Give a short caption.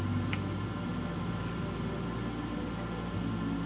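Metal clicks and clinks of a hand crimping tool as a copper cable lug is seated in its die and crimped onto heavy battery cable.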